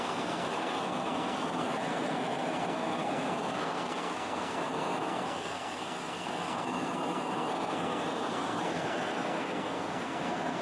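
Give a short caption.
Oxy-acetylene torch flame burning with a steady rushing hiss while it heats a steel hammer's claw.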